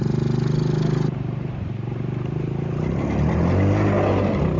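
Small gasoline engine of a mini Jeep running under load as it drives over rough dirt and wood chips. It grows louder and works harder about three seconds in.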